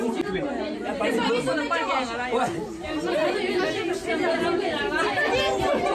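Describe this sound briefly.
Overlapping chatter of many voices at once, adults and young children talking over each other in a room.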